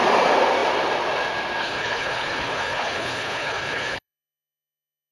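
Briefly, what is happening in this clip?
Locomotive-hauled train passing through the station at speed, with rumbling wheel and rail noise.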